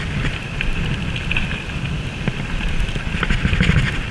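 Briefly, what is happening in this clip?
Mountain bike riding down a packed-dirt trail: steady tyre rumble on the dirt with the bike rattling, and frequent sharp clacks as it hits bumps.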